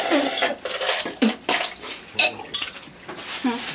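Plastic bags and snack packaging rustling and crinkling, with irregular sharp clicks and small knocks of items being handled on the table.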